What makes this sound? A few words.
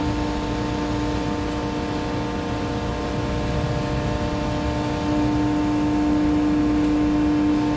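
shell door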